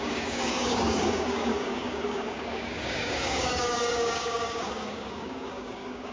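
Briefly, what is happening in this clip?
Formula 1 cars with 1.6-litre turbocharged V6 hybrid engines racing past one after another.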